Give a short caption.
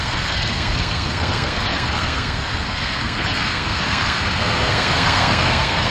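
RS-25 liquid-hydrogen/liquid-oxygen rocket engine firing on a test stand during a full-duration hot-fire: a steady rushing noise over a deep rumble. The rush swells and eases several times.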